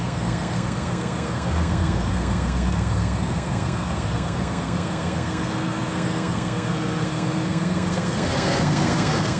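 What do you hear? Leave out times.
Crane's diesel engine running steadily under load while hoisting a chiller, a low hum with a faint whine that comes and goes.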